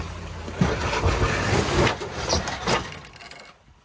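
Lexus LX470 engine running at crawling speed as the SUV climbs over rocks. Several sharp knocks and scrapes against rock come in the first three seconds, then the sound fades away near the end.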